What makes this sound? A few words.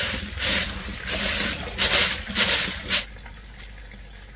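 rooster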